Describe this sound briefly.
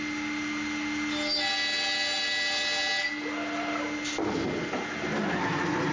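CNC boring and routing machine at work on wooden parts.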